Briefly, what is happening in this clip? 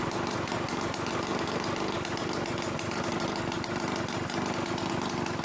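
Yamaha Axis 90 scooter's small two-stroke engine being revved in a few quick blips.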